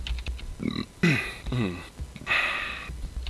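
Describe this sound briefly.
Irregular light clicks like typing on a computer keyboard.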